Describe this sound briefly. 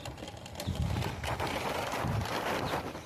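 Electric bike being ridden, its frame, basket and cup holder giving irregular knocks and rattles over a wooden bridge deck and trail, under a steady rush of wind and road noise.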